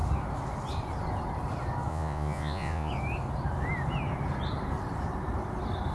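Small birds calling: a few short, quick chirps with rising and falling pitch, over a steady low outdoor rumble.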